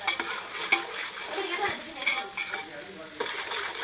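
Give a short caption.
Onions frying with a steady sizzle in a large metal pot while a long spatula stirs them, scraping and knocking against the pot several times.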